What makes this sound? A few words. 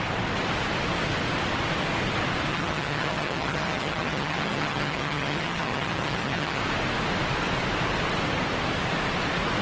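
river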